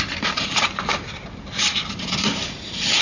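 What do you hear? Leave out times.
Paper rubbing and rustling as a hand handles and turns a page of a spiral-bound sketchbook, in several short brushes with small clicks.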